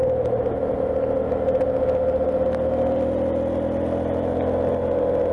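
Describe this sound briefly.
KTM 890 Adventure's parallel-twin engine running under load at a brisk riding pace, its note rising and falling gently with the throttle.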